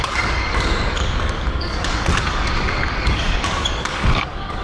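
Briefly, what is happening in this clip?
Badminton doubles rally: rackets smacking the shuttlecock again and again, with shoes squeaking on the court floor.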